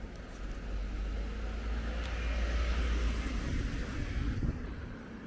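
A car passing on the street, its engine rumble and tyre noise swelling to a peak around the middle and falling away sharply near the end.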